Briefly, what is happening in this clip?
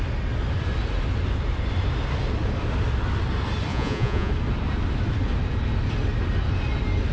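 Double-stack intermodal freight cars rolling past close by: a steady, heavy rumble of steel wheels on rail.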